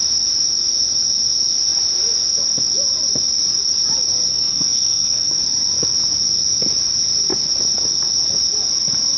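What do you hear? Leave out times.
Steady, unbroken high-pitched chorus of night-singing insects.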